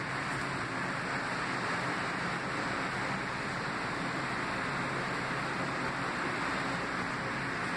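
Metro-North M8 electric multiple-unit train rolling past along the platform: a steady rumble and rush of wheels on rail with a low, even motor hum underneath.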